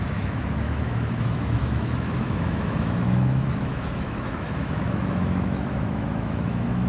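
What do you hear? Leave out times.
Road traffic noise from a street: cars and motorbikes running and passing.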